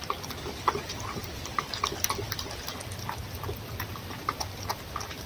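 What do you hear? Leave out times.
A fox eating egg from a bowl: faint, irregular lapping and chewing clicks.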